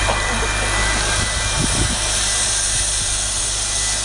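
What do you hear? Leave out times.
Narrow-gauge Garratt steam locomotive moving slowly past, its cylinders hissing out steam continuously.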